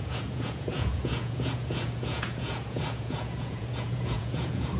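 Felt-tip marker scratching on paper, faint and rhythmic, in short quick strokes about three a second as shading is drawn along the letters' edges.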